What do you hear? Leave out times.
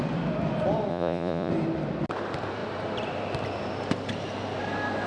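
Basketball game sound: a ball bouncing on the hardwood court, with repeated short impacts over indistinct voices from players and spectators in the hall.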